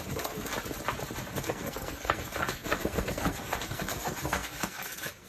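Small plastic bags of diamond-painting drills being handled: steady rustling with many light clicks, dying down about five seconds in.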